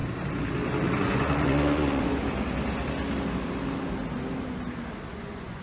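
A city bus's engine running in street traffic, swelling to its loudest about one and a half seconds in and then easing off. The sound cuts out abruptly near the end.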